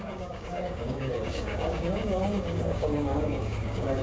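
A pit bull panting quietly.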